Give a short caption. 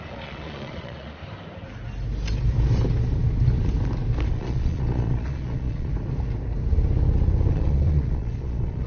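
Tata Tigor's three-cylinder engine running steadily.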